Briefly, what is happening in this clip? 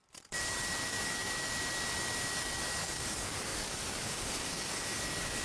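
Metal-cutting bandsaws cutting a steel exhaust mandrel bend.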